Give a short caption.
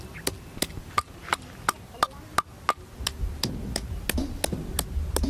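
Wooden pestle pounding wet chili paste in a wooden mortar.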